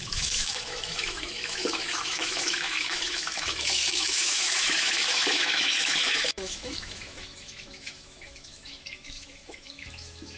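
Pieces of pork entrecote deep-frying in a kazan of hot sunflower oil, a loud steady sizzle. About six and a half seconds in it drops suddenly to a quieter sizzle with scattered pops.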